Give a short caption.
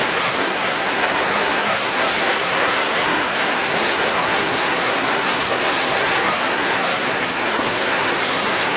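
Steady rush of wind over the microphone mixed with road noise, from a camera moving fast down a road.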